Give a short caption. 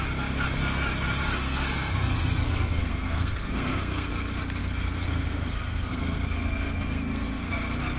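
Polaris quad's engine running steadily under way.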